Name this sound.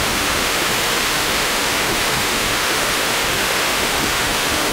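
static noise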